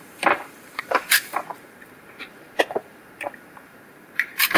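A razor blade and small screwdriver scraping old glue off small plastic hair-dryer buttons: short, irregular scratches and clicks, with a louder cluster near the end.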